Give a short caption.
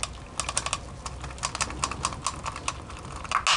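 A flat-blade screwdriver prying at the seam of a snap-fit plastic adapter case: a run of small plastic clicks and scrapes.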